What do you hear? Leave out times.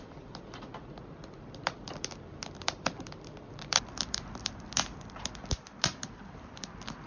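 Wood kindling fire crackling and popping, sharp irregular snaps over a low hiss of burning.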